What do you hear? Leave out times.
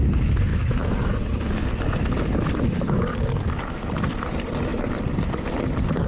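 Nukeproof Mega 297 mountain bike rolling over loose rocky gravel: tyres crunching and the bike rattling and clicking over the stones, with low wind rumble on the microphone.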